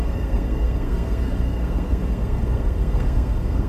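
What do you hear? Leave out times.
Steady low rumble of a minivan driving at highway speed, heard from inside the cabin.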